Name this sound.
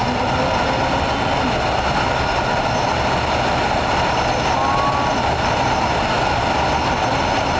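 scooter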